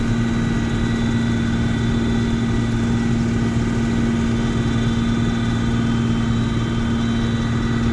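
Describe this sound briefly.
Combine harvester running while harvesting: a steady engine and machinery drone with a constant low hum.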